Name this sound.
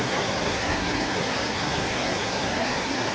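river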